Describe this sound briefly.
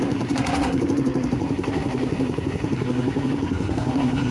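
Dongfeng S1135M single-cylinder diesel engine running steadily with a rapid, even chug. Its speed shifts a few times, and a few sharp knocks stand out, while it is being checked for a strange noise.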